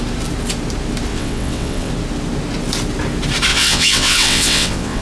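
Hands pressing and smoothing a sticky plastic stencil transfer flat onto a board, a soft rustling rub that starts about two and a half seconds in after near quiet.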